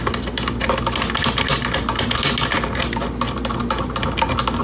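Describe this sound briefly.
Rapid, irregular light clicking and ticking of small metal parts as thumb screws are turned by hand at the base of an Aerus Air Scrubber's aluminium UV cell.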